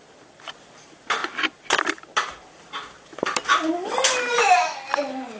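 Several sharp clicks and knocks in the first half, then a child's wordless voice for about a second and a half.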